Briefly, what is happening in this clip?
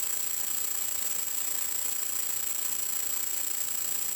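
Steady, loud hiss with a constant high-pitched whine above it: static from the audio channel of an analog 1.2 GHz FPV video link carrying no sound of its own.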